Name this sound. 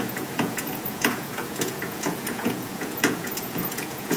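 automaton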